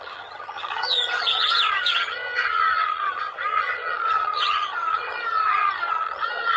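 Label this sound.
bird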